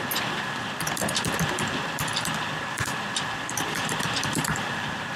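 Typing on a computer keyboard: quick, irregular key clicks in short runs, with one louder click about two and a half seconds in.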